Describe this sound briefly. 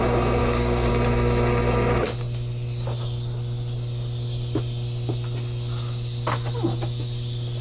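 TIG welding arc on a tungsten that the welder says is contaminated.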